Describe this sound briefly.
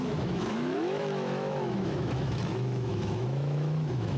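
A rock bouncer buggy's engine is revved hard over and over as the buggy claws up a slick, muddy hill.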